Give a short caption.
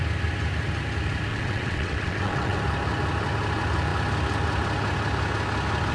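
A small electric motor buzzing steadily, likely a 12-volt portable tire compressor inflating a flat tire.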